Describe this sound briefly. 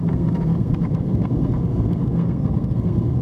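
Steady cabin noise inside a Boeing 777-300ER in descent: an even low rumble with a faint steady tone above it.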